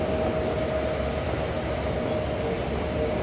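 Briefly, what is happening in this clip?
Toei Asakusa Line 5300 series subway car running at speed, heard from inside the car: a steady low rumble of wheels and running gear with a faint steady whine over it.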